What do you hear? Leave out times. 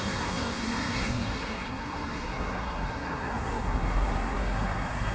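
Street traffic on wet roads: cars and a bus pass one after another, their engines and the hiss of tyres on wet asphalt swelling and fading.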